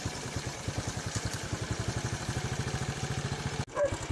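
Small motorcycle engine running at low speed, an even chugging that cuts off abruptly near the end. A dog then barks once, loudly.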